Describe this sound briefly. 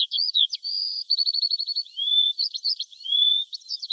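Birdsong.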